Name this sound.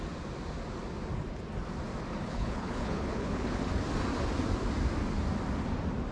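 ocean waves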